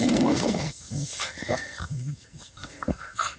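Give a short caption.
Two dogs play-fighting in snow.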